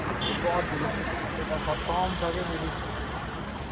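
Steady low hum of a motor vehicle running, with faint voices in the background.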